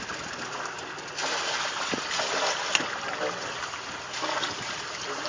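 Sea water rushing and trickling past the hull of a sailing yacht under way, with a few short sharp knocks.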